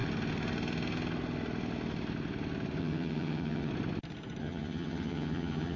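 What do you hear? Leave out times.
Single-cylinder diesel engine of a Kubota ZT140 two-wheel walking tractor running steadily under load while hauling a trailer of rice sacks through mud.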